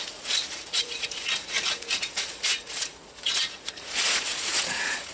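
Chain-link fencing being handled and fastened to a steel T-post, giving light, irregular metallic clicks and rattles.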